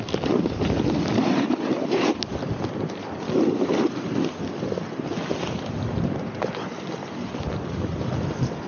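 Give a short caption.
Boards sliding and carving through deep fresh powder snow, a rushing hiss that swells and fades with the turns, with wind buffeting the camera microphone.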